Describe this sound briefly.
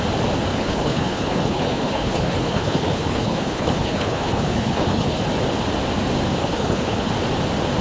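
Steady rush of a fast, shallow river running over rocks.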